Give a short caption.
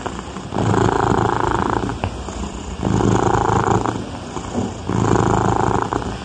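Domestic cat purring close up while suckling a blanket.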